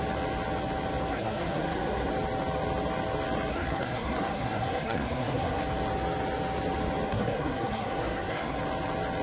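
Steady droning hum over an even rushing noise, with no change in pitch or level.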